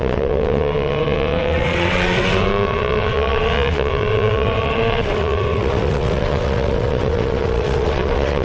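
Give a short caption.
Yamaha R15 V3's 155 cc single-cylinder engine pulling under way. Its pitch climbs and drops sharply several times as the rider shifts up through the gears.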